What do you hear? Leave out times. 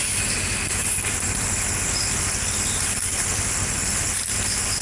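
A steady low engine hum, with faint high insect chirring and scattered light clicks over it.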